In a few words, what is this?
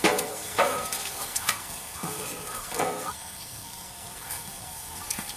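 kindling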